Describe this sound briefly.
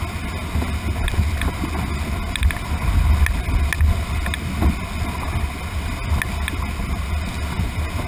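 Whitewater of a class II–III rapid rushing around a canoe, heard from a camera on its deck, with a strong low rumble and scattered sharp clicks throughout.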